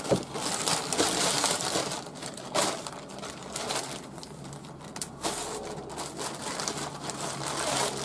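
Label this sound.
plastic bag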